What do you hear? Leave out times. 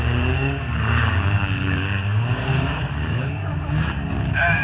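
Demolition derby car engines running and revving on the track, the pitch rising and falling as the drivers work the throttles, with a public-address announcer talking over them.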